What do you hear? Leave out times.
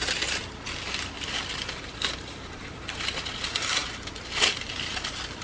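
Fringed strip of card stock rustling and crinkling in the hands as it is twisted and rolled into a paper flower center, in irregular soft bursts.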